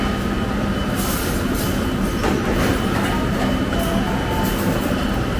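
Steady room noise of a busy buffet restaurant: a low rumble with a constant electrical hum, likely from the ventilation and the heated serving tables, and a few faint clinks.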